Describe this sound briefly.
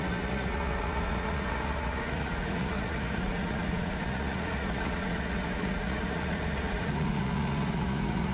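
Honda CBR250RR's engine running under way as the bike is ridden, its note climbing in pitch and dropping back at a few gear changes, with steady wind rush over the on-board microphone.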